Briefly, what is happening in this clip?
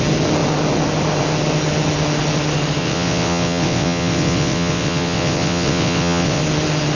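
Multirotor drone's propellers humming steadily, heard from on board.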